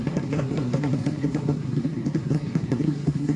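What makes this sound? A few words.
motorcycle engine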